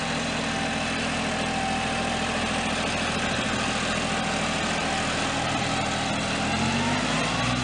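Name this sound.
tractor engine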